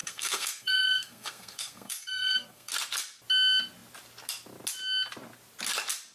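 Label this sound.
shot timer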